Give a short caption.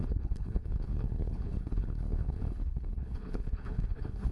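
Toyota Tacoma prerunner pickup driven hard along a rough dirt trail: a constant loud rumble of engine, tyres and rattling body.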